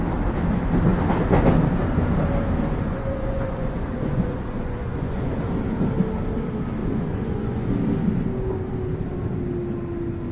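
JR East 205 series electric train heard from inside a motor car, with wheel and rail rumble and a motor and gear whine that falls slowly and steadily in pitch as the train slows. A single sharp knock comes about a second in.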